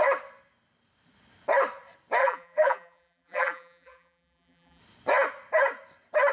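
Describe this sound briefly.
A dog barking over and over at a bone lying out of reach, in short sharp barks.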